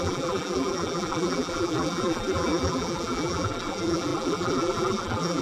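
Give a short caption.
Steady rushing kitchen noise with a few faint steady hums, over a large pot of beef offal soup at the boil.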